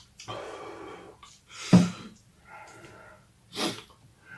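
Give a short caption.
A person slurping and chewing spicy instant jjamppong noodles: a string of short slurps and mouth noises.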